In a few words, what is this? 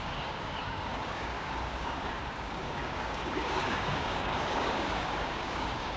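geese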